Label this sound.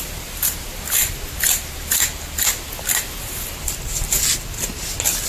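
fish scaling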